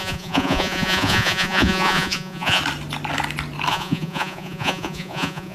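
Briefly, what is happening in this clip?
Close-miked crunching and chewing of pieces of white ice dusted with matcha powder.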